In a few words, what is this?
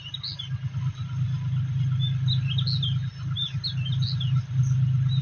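tractor engine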